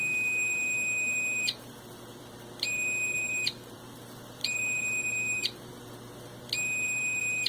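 Multimeter continuity tester beeping, four steady high-pitched tones of about a second each separated by gaps of about a second. The tone sounds while the reed switch's normally closed contacts are closed and cuts out each time the magnet pulls them open.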